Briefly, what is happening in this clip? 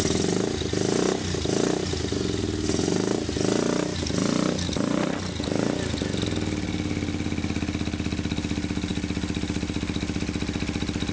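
Honda CX400 Euro's V-twin engine breathing through a WR'S aftermarket slip-on muffler. It is blipped up and down several times.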